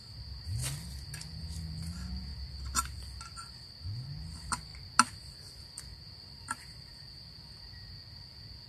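Insects droning in a steady high-pitched tone, with a handful of sharp clicks and knocks over it, the loudest a little past halfway.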